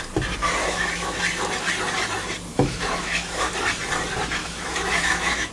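Butter-and-flour roux sizzling and bubbling in a frying pan, with a wooden spoon stirring and scraping it across the pan's base. The sizzle is a steady hiss with small crackles.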